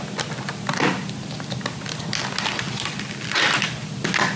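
Hard plastic clicks and ticks as a phone is popped out of a snug plastic screen-protector installation tray: a sharp click about a second in, small ticks after it, and a burst of louder clicks near the end as the phone comes free.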